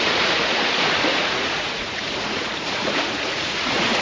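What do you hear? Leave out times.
Small waves lapping and washing onto a sandy beach.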